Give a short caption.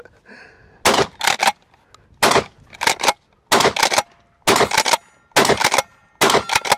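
Rock Island All Gen 12 pump-action 12-gauge shotgun firing about six shots in quick succession, with the pump action racked between shots.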